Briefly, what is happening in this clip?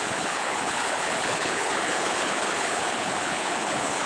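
Wind rushing across the microphone, with waves washing on the shore beneath it: a steady rush of noise with no distinct tones or knocks.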